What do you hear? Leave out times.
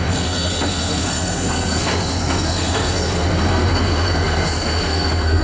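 Two EMD diesel locomotives running light, with no cars, approaching and passing close by.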